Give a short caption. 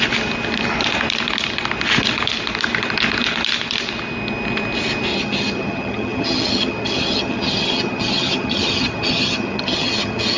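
An aerosol spray-paint can is shaken.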